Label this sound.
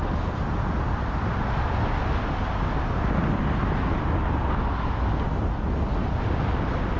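car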